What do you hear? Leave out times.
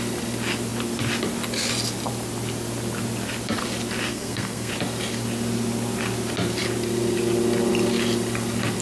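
Metal spoon clicking and scraping against a plastic cereal bowl as cereal in milk is stirred and scooped.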